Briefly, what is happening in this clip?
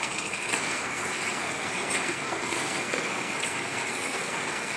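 Automatic silk reeling machine running: a steady mechanical clatter with a thin, steady high whine over it.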